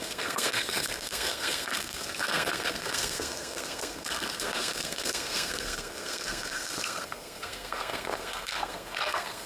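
Dry deadwood branches crackling and rustling as they are gathered and handled, with many sharp twig snaps scattered throughout.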